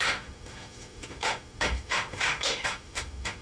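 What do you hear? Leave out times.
Deck of tarot cards being shuffled hand over hand: faint, irregular soft clicks and flicks of cards.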